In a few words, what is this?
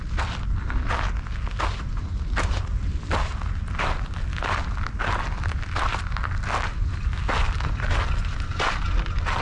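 footsteps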